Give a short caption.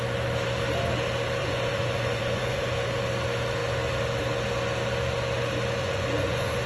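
3D printer running a print: the steady whir of its cooling fans over a constant hum, with short faint whines from the stepper motors as the print head and bed move.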